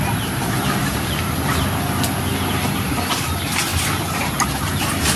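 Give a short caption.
Chickens clucking.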